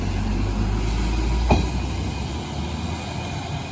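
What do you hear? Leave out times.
Asa Kaigan Railway DMV93 dual-mode vehicle running on rails, heard from on board as a steady low rumble.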